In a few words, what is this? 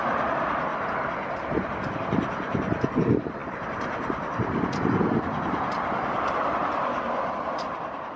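road traffic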